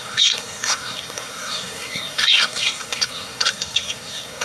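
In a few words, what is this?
budgerigar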